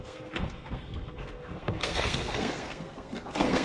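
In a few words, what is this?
fish splashing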